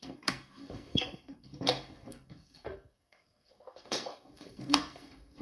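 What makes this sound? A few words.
electric screwdriver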